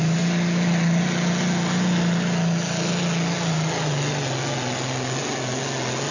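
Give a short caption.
Turbocharged diesel engine of an International pulling tractor running hard as it drags the weight-transfer sled.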